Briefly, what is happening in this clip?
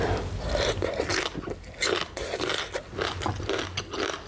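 Chewing a mouthful of green papaya salad (som tam) with instant noodles: a quick, irregular run of crunchy clicks.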